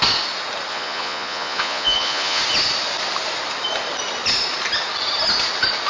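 Rainforest ambience: a steady hiss of forest noise with a few short high chirps and several brief soft knocks and rustles.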